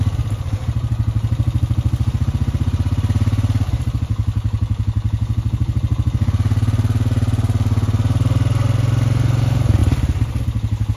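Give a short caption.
A motor engine running steadily close by, with a low, rapid pulsing throughout.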